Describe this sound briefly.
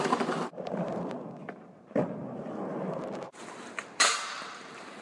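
Skateboard wheels rolling over concrete, broken by several sharp clacks of the board popping and landing.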